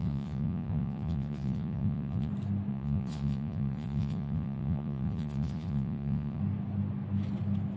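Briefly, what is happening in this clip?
A kitchen knife cutting vegetables held in the hand over a plate, giving scattered short, sharp cuts and clicks. Under it runs a steady low electrical hum, which is louder than the cutting.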